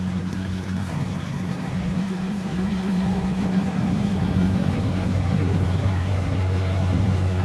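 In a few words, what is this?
combine harvester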